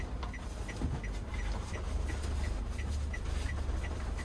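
Toyota Calya cabin: a steady light ticking about three times a second, typical of the turn-signal indicator, over a low engine and road hum.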